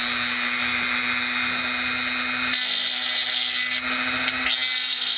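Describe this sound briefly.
Dremel 300 rotary tool running at mid speed with a steady high whine, its bit grinding and melting through a plastic model-kit panel.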